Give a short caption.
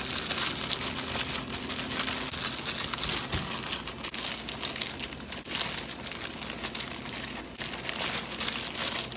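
Disposable plastic gloves crinkling and dried laver (gim) sheets rustling as hands spread rice and roll gimbap: a continuous run of soft, close crackles.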